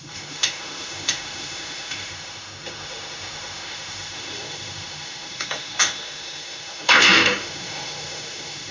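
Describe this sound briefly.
Whole-wheat puri frying in hot oil in a kadhai: a steady sizzle.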